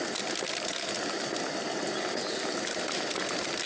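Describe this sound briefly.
A pot of sausage and vegetable soup simmering on a propane camp stove, with dense, irregular bubbling and crackling clicks.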